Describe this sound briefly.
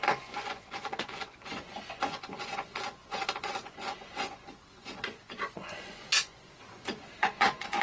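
Small screws being undone with a screwdriver and a circuit board being handled: irregular light clicks, taps and scrapes of metal and plastic, with clusters of sharper knocks now and then.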